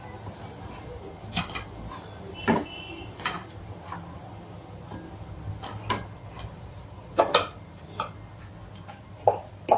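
Hot frying oil in a kadhai giving off occasional sharp pops and crackles, about ten scattered through the stretch, as the oil stays on the heat with only a stray crumb left in it.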